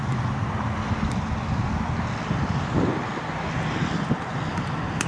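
Wind buffeting the microphone over a steady rumble of distant traffic. There is one sharp click about five seconds in.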